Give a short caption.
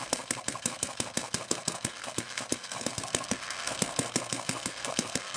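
Small homemade camstopper hit-and-miss engine running, its valve gear and governor giving a rapid, even clicking. The builder says it still doesn't hit and miss quite right.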